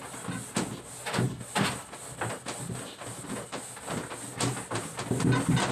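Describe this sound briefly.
A handheld duster scrubbing back and forth across a whiteboard, wiping off marker writing in many short strokes.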